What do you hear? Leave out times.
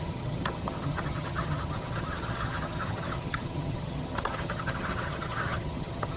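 White wax crayon scratching across cold-press watercolor paper in short stretches of small squiggly strokes, faint, with a few light ticks between them.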